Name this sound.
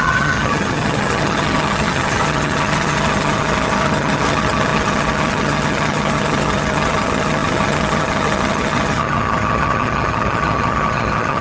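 car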